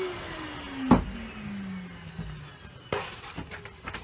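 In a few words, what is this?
vacuum cleaner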